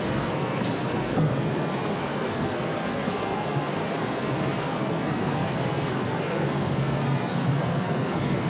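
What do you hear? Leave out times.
Tsunami floodwater rushing and churning through a town street as a steady, even wash of water noise.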